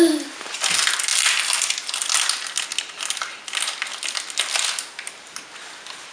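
A toddler's short babble, then a plastic candy wrapper crinkling over and over for a few seconds as it is handled and stuffed into a hoodie pocket, dying away near the end.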